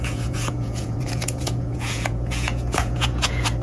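An ink blending tool's pad dabbing and rubbing along the edges of a paper card to distress them with ink: a run of light, irregular taps, with one sharper tap about three seconds in. A faint low hum runs underneath.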